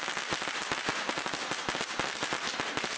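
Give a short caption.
Ground firework fountains spraying sparks with a dense, continuous hiss and crackle.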